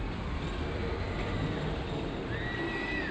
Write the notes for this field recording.
christmas market, violent fairground rides